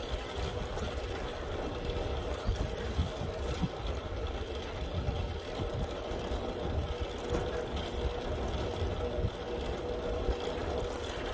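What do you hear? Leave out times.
Bicycle riding noise: a constant, uneven low rumble with a steady faint whine running through it.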